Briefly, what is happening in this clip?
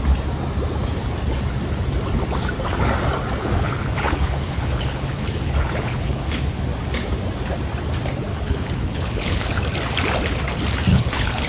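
Water trickling and sloshing in a concrete fish pond.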